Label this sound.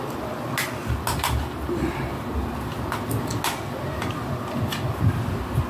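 handling noise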